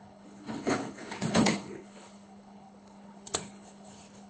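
Hands handling a finned aluminium heatsink against a circuit board: a run of scraping and rubbing between about one and two seconds in, then a single sharp click about three and a half seconds in.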